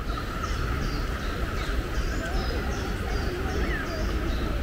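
A small songbird singing a run of short, high chirps, about two a second, alternating between two pitches, over a low outdoor rumble.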